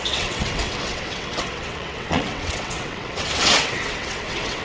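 Plastic wrapping and cardboard packaging rustling as they are handled, with a few light knocks and a brief crinkle about three and a half seconds in.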